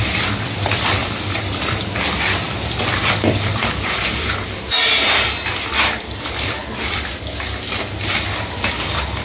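Raw chicken pieces being mixed by hand in a wet spice marinade: soft squelching and scraping, with one louder noisy squish about halfway, over a steady low hum.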